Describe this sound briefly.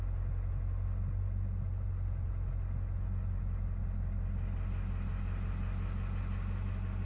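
A 2002 LB7 Duramax 6.6-litre V8 turbodiesel idles steadily, driving a PSC high-output power steering pump.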